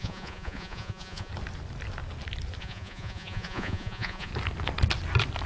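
A litter of three-week-old Labradoodle puppies lapping and smacking at a plate of soft, mushy puppy food: a patter of small wet clicks that grows busier and louder about three and a half seconds in.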